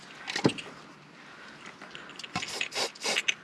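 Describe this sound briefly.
Aerosol can of silicone spray hissing out in short spurts.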